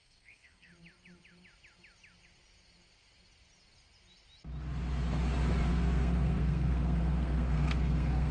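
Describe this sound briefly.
Outdoor ambience with a short, high chirping trill that recurs every so often.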